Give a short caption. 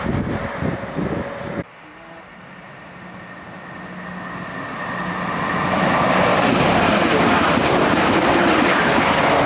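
Trains running through a station at speed, in three separate clips. First, an electric multiple unit rushes past and its noise fades away.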